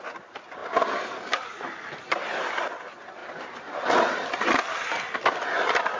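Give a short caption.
Skateboard urethane wheels rolling on a concrete bowl, swelling and fading as the skater carves through the transitions. Several sharp clacks as the board's trucks knock the pool coping.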